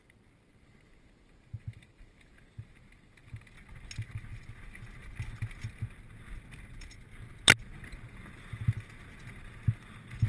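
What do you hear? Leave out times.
Mountain bike riding fast down a dirt singletrack: tyres rumbling and hissing over the dirt, with frequent irregular knocks and rattles as the bike bounces over bumps.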